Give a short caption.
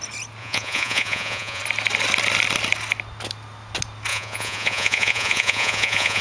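A Lego buggy's electric motor and gear train whining as it drives over a bumpy dirt trail, recorded from a camera riding on the buggy. The whine comes in surges with short breaks several times, mixed with irregular knocks and rattles from the bumps.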